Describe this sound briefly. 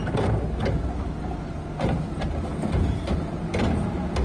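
Mack LR garbage truck's engine running while its Curotto Can automated arm grabs wheeled carts and tips them into the hopper, with frequent clanks and bangs of carts and arm.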